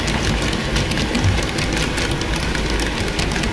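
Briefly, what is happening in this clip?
N-gauge model freight train of container wagons and tank cars rolling past on the track.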